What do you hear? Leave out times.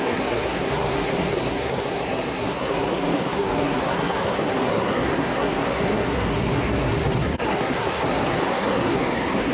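Rough Gulf surf breaking on the beach in slow, rising and falling surges, with wind rumbling on the microphone.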